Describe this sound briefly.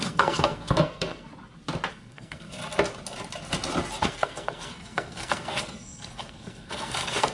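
Aluminum wire mesh crinkling and clinking as it is rolled into a loop by hand and pushed down into a plastic coffee can, with irregular light clicks and rustles throughout.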